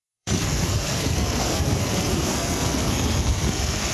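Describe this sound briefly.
Strong wind buffeting the phone's microphone over waves breaking and washing up a sandy lagoon shore, a steady loud rush.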